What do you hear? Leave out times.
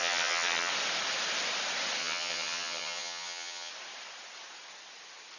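Ocean surf breaking on a stony beach.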